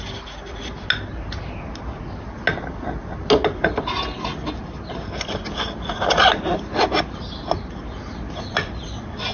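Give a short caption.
Metal parts of a scooter's variator clinking and scraping as they are handled and slid onto the crankshaft: a scattered series of sharp clicks.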